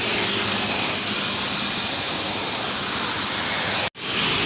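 Road traffic: motorcycles and cars passing along a road, with a steady engine hum under a hiss of tyres and wind. The sound cuts out for an instant about four seconds in, then resumes.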